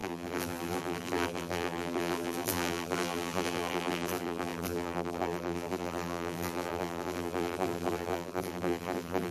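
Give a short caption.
Diesel locomotive running slowly past with a train of flat wagons.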